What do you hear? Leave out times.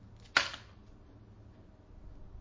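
Wooden tomahawk handle being hand-sanded with a small sanding pad.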